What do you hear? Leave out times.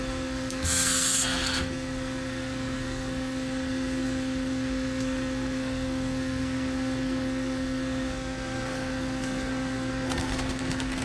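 Miyano LM-11 CNC lathe running.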